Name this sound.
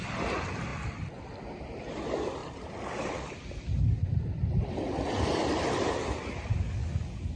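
ocean waves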